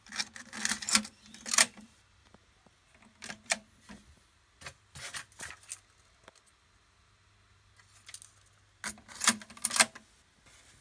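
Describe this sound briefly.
Quick plastic clicks and rattles from handling a Denon DRW-850 double cassette deck's tape door and transport, coming in three bursts under a faint steady low hum.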